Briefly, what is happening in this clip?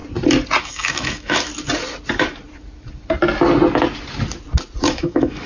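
Scattered clicks, taps and rustles of small tools and parts being handled while soldering guitar pots.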